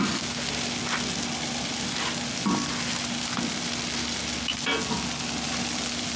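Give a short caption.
Food sizzling steadily on a Traeger Flatrock flat-top griddle.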